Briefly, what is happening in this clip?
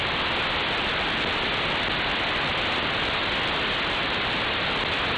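Steady, loud rush of wind noise on an action camera's microphone while riding a motorcycle at motorway speed, an even hiss that drowns out any engine note.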